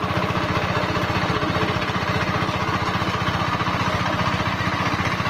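Single-cylinder 'dompeng' diesel engine running steadily, driving a chopper mill that grinds goat manure, with a fast, even beat.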